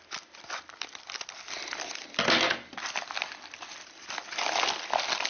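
Padded plastic mailer crinkling and crackling as it is cut with scissors and pulled open by hand, with a louder burst of crinkling about two seconds in.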